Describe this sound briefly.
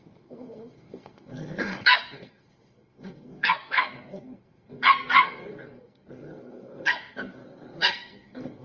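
Scottish Terrier puppies play-fighting.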